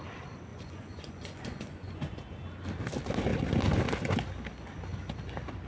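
A pigeon caught in a ground trap beats its wings in a burst of rapid flapping and rustling about three seconds in, lasting just over a second.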